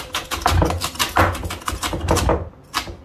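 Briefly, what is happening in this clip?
Cleaver-style kitchen knife slicing a small green pepper on a plastic cutting board.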